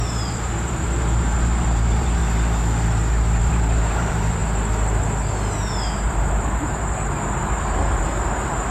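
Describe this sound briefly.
Insects, crickets by the look of it, keep up a steady high-pitched drone.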